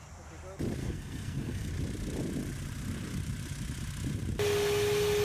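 A low, uneven rumble starts about half a second in. Near the end it cuts to steady glider-cockpit airflow hiss with a single held tone running under it.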